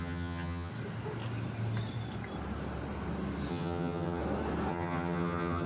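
Steady, high-pitched chorus of summer insects trilling, with a fast even pulsing.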